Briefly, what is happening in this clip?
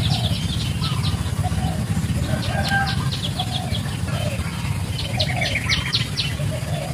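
Birds calling outdoors.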